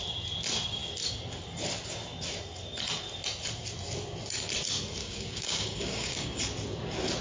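Small handmade paper notebook handled and its pages flipped: irregular sharp clicks and short paper rustles, loudest about half a second in and around four and a half to five and a half seconds in.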